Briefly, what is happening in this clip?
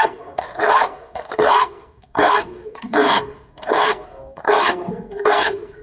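Steel file rasping across the teeth of a wood handsaw, sharpening it.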